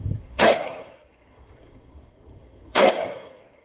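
Two shots from a Browning A-5 Light Twelve 12-gauge semi-automatic shotgun, about two and a half seconds apart, each a sharp crack that dies away within half a second.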